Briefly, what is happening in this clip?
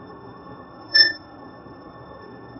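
Smart-Wave BS-SWT2X shockwave therapy machine beeping as its touchscreen is pressed.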